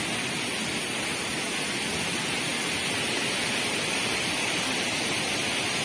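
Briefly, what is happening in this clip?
Rushing water of a rocky stream below a waterfall, a steady rush that grows gradually louder.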